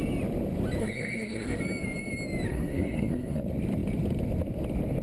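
Steel roller coaster train running fast along its track, with heavy wind rumble on the ride-mounted camera. From about half a second in, high wavering squeals rise and fall over it for a couple of seconds.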